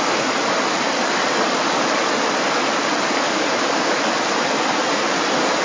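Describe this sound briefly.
Shallow mountain stream rushing and splashing over a stony bed in small riffles: a steady, even rush of water with no breaks.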